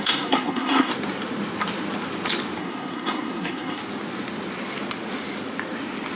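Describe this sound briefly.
Eating sounds: chewing with irregular small wet clicks and smacks, and fingers picking at rice and grilled chicken on the plate.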